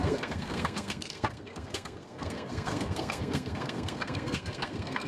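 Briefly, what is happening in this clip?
Vintage engine with large spoked flywheels, mounted on a steel-wheeled cart, running steadily with a quick, even beat of firing strokes.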